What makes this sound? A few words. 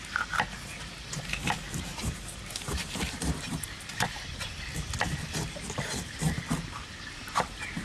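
knife chopping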